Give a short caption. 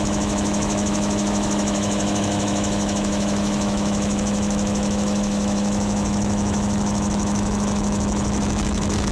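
Gyrocopter engine and propeller running steadily in flight, holding an even pitch, with wind rushing over the open cockpit.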